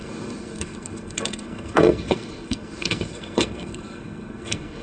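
Flush cutters snipping a plastic cable tie, followed by sharp clicks and small knocks as wires and plastic housing parts are handled. The loudest click comes about two seconds in, with a few lighter ones after it.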